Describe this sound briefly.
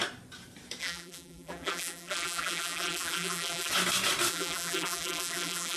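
An onion being grated on a hand grater: a few light knocks.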